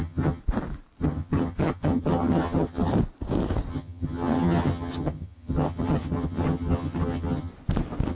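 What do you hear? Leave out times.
Long fingernails scratching and rubbing fast through hair and over the scalp, in quick, irregular strokes.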